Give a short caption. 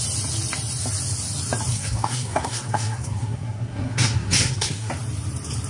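Vegetables sizzling in a hot wok during dry-frying, with a spatula clicking and scraping against the pan.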